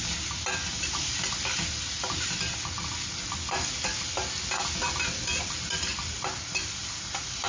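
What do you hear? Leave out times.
Finely chopped onions sizzling in hot oil in an aluminium kadai while a metal spatula stirs them, scraping and clicking against the pan at an irregular pace.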